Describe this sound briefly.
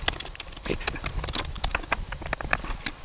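Small clicks and light taps as a kitchen faucet is handled and turned over, its metal body and supply lines knocking lightly.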